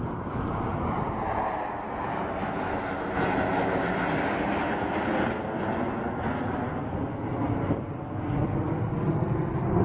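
Jet noise from Su-30SM fighters, each with twin AL-31FP afterburning turbofans, flying overhead. The noise is continuous and swells a little as the jets pass.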